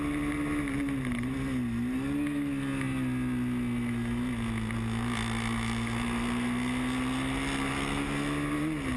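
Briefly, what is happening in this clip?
Moto3 racing motorcycle's engine running hard at high revs, heard from a camera mounted on the bike, with wind rushing over the microphone. The engine note holds nearly steady.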